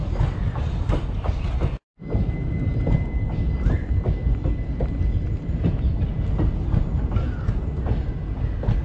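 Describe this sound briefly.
Express passenger train coaches rolling past, wheels clattering over rail joints in a steady, loud rumble of rapid clicks.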